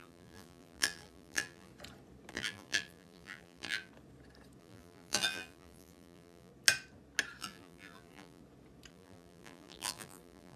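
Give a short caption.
Deliberate, close-up wet lip-smacking and chewing of soft frozen ripe persimmon (hongsi): a string of sharp, irregular smacks over a faint steady hum.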